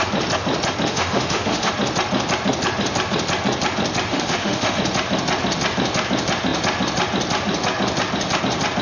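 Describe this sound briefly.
1904 Deutz E12 single-cylinder horizontal stationary gas engine running steadily, a fast, even mechanical clatter that does not change.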